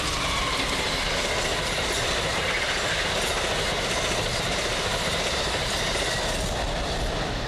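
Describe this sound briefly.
Amtrak passenger train of Amfleet coaches passing at speed: steel wheels clattering on the rails with a rush of air.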